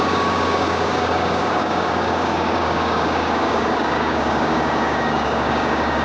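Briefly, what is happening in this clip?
Heavy diesel machinery running: a truck and a front-end loader working at a steady low hum, broken by several short silent gaps where the recording cuts. Voices may be mixed in.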